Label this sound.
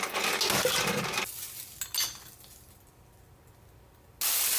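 cockle shells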